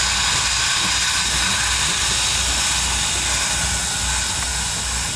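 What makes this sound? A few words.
steam locomotive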